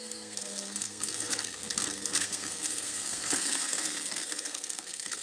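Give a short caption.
Bissell Helix upright vacuum running with a steady motor whine, rattling and crackling as it sucks up hard dry debris from carpet, its pitch wavering as it is pushed back and forth.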